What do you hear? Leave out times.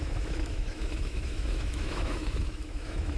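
Wind rumbling on the microphone while a Diamondback Sync'r mountain bike rolls fast down a dirt singletrack. A steady hum runs under scattered knocks and rattles from the tyres and bike hitting bumps.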